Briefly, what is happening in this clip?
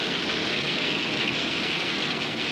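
Propeller aircraft engines droning under a dense crackling noise, the mix changing abruptly several times.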